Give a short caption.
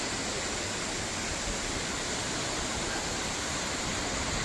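Kapuzbaşı waterfall, many streams of water falling down a cliff face, making a steady, even rush.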